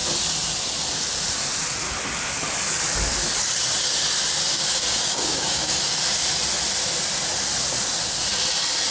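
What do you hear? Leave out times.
Ground beef sizzling on a very hot cast-iron griddle plate. The sizzle swells several times as meatballs are pressed flat under a grill press.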